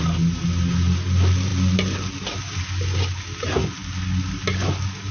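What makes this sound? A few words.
stir-frying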